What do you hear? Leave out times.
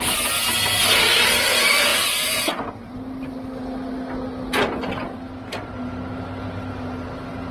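Rotobec hydraulic grapple saw's chain cutting through logs, a loud rasping noise broken by several abrupt gaps, over the log loader's engine and a steady hum.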